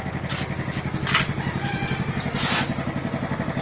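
Yamaha Mio Soulty scooter's small single-cylinder four-stroke engine idling steadily, with a few short hissing sounds over it.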